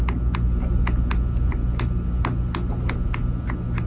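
Light, quick clicks, about four or five a second, from a Springfield Emissary 9 mm 1911-pattern pistol's trigger being pressed over and over while the grip safety is eased in. The trigger is still blocked because the grip safety is not yet fully depressed, a sign of a grip safety that releases late in its travel.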